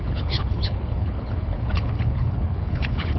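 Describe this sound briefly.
Mallard ducks quacking in many short, scattered calls over a steady low rumble.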